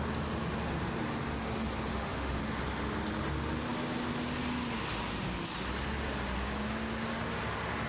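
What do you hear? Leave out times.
Fire truck sirens and heavy truck engines.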